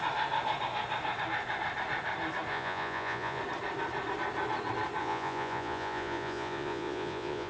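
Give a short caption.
Model train running along the layout track: a steady mechanical rolling rumble that slowly fades as the passenger cars move away.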